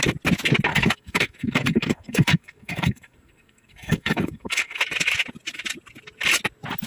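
Irregular knocks, clicks and scrapes of a metal bed frame's rails and hardware being handled and fitted together, with a short quiet gap about three seconds in.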